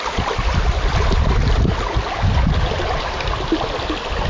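Small rocky brook running, a steady rush of water, with irregular low rumbles and a few dull thumps, the strongest a little under two seconds in.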